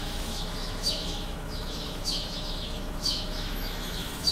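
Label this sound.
chirping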